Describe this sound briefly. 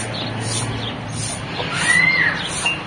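An animal's cries.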